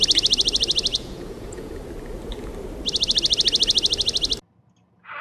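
Dark-eyed junco singing: two rapid, even, high trills, each about a second and a half long, with a pause between them. Near the end a harsh croak from a great blue heron begins.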